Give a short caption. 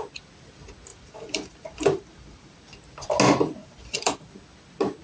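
Small clicks and scrapes of hand tools and bare copper wire as a ground wire is looped around a receptacle's green grounding screw.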